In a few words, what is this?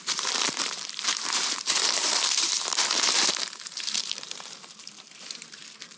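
dry leaves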